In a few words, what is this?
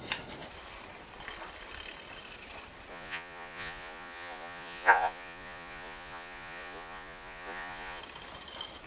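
scrubbing brush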